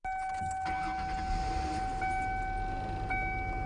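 After a brief dead silence, a steady high tone starts and holds over a low rumbling noise; two higher overtones of the tone cut in and out about once a second.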